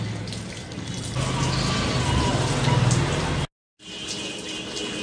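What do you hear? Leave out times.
Water from a hose pouring and splashing over potted plants, pots and a wooden shelf, in a steady running stream.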